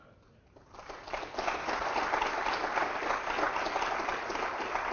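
Audience applauding at the end of a talk, the clapping building up about a second in and holding steady.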